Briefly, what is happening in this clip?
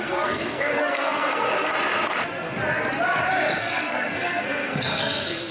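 Live game sound in a gym: a basketball dribbled on a hardwood court, with the voices of players and spectators echoing in the hall.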